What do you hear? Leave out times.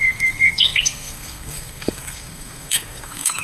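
Songbirds singing in short bursts of fast, high trills.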